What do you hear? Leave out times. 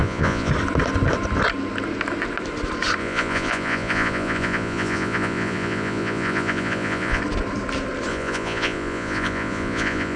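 Handheld camera being picked up and set down again.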